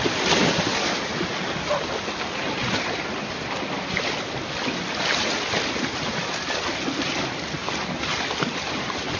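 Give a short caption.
Shallow ocean surf washing and sloshing close to the microphone, with brief surges of splashing as a small dog swims through it, and some wind on the microphone.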